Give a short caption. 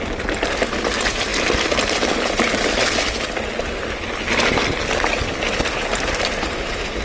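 Mountain bike rolling along a dirt trail: tyres crunching over loose dirt and twigs, and the bike rattling over bumps with a steady stream of small clicks and knocks.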